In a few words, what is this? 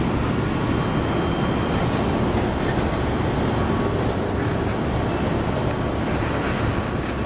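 fire truck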